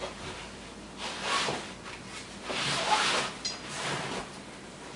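Soft rustling and handling noise from assembling a bassinet: poles worked into its fabric sleeves, with paper rustling. Two longer rustles come about one and a half and three seconds in, with a small click just after the second.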